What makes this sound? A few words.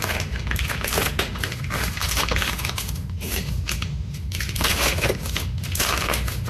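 foil wrapper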